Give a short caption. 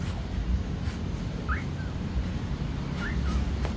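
Young puppies whimpering in short, high squeaks.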